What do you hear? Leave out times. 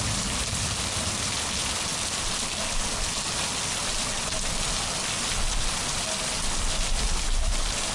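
Heavy rain falling in a dense, steady hiss.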